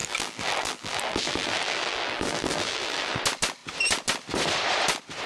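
A string of semi-automatic rifle shots fired in quick runs of two or three with short pauses between, as a practical-rifle stage is shot.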